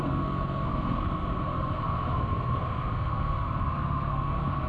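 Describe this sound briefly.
Honda CRF250 dirt bike's single-cylinder four-stroke engine running steadily while riding. The revs climb through the gears a few times.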